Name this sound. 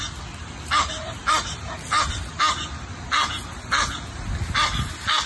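goose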